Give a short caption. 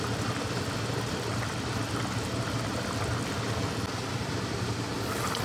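Steady low hum with a rushing noise over it, even in level throughout.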